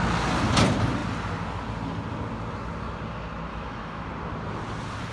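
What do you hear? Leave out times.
A truck passes close by and drives away.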